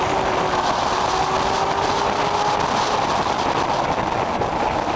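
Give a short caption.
Late Model Stock race car's V8 engine heard from inside the car at racing speed, its pitch climbing in long rises and dropping back several times as the car accelerates and lifts around the oval, over steady road and wind noise.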